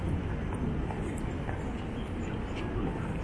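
City street ambience: a steady low rumble of traffic with scattered footsteps on paving and faint voices of passers-by.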